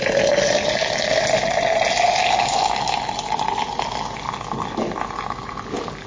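Just-boiled water poured from a kettle into a tea tumbler, its filling note rising steadily in pitch as the tumbler fills, then trailing off near the end.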